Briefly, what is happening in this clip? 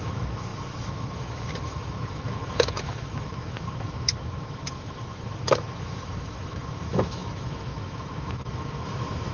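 Engine and road noise heard from inside a moving car: a steady low rumble.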